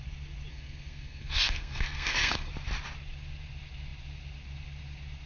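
GAZ-66 truck engine idling steadily. About one and a half seconds in, a brief burst of crackling rustle with two sharp knocks is the loudest sound.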